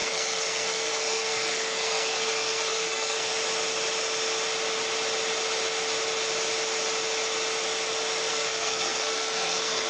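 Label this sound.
domino joiner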